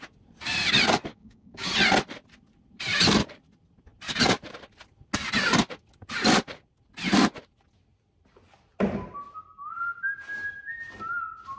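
A series of about eight short noisy bursts, roughly one a second, from work on a glued-up OSB panel at a workbench, followed near the end by a man whistling a short tune that steps up and down.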